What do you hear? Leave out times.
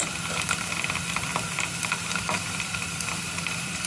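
Diced onions sizzling in oil in a nonstick saucepan, stirred with a silicone spatula that scrapes and taps against the pan.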